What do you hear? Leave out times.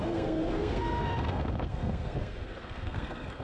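Traxxas M41 RC speedboat's electric motor whining as the boat pulls away and runs at speed over the water, its pitch climbing and falling with the throttle over the rush of water off the hull.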